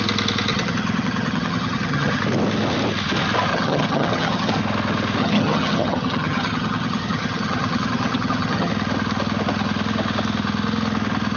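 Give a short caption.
BMW R1200GS Adventure's flat-twin boxer engine running steadily at low revs.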